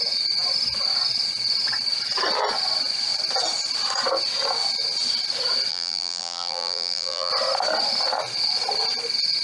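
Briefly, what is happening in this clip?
Steady chorus of night insects, a high pulsing trill over a fainter lower steady tone.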